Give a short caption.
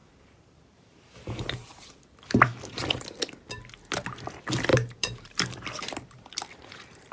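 Slime being pressed and squeezed by hand, its air pockets crackling and popping in quick sharp clicks.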